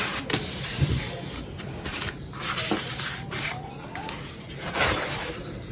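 Rustling and scraping of a folded XPE foam seat mat being slid out of its nylon mesh drawstring bag and unfolded, with a few sharp ticks as it is handled.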